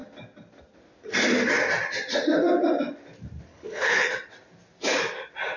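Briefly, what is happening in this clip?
A man laughing into his hand: breathy, wheezing laughter in five bouts. The first two bouts are the longest and loudest, and three shorter ones follow.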